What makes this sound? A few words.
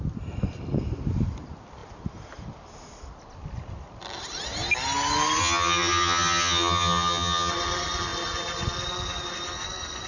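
model aircraft motor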